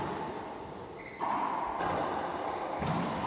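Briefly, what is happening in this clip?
Racquetball rally: the rubber ball smacking off racquets.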